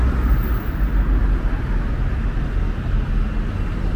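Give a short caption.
City street traffic: a steady low rumble of cars.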